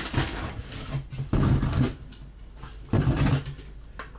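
Rummaging in a cardboard box and handling plastic clamshell packs of wax melt bars: a few short rustles and light knocks.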